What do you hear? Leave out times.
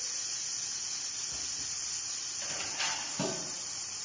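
Steady sizzling hiss of a folded chicken-and-cheese pancake frying in a nonstick pan, left on the heat for the cheese to melt.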